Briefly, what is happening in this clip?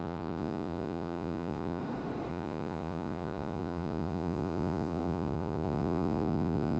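McDonnell Douglas MD-11F freighter's three turbofan engines at takeoff thrust as the jet climbs out.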